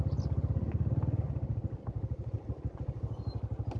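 A small engine running with a fast, even putter, easing off a little in loudness about two seconds in.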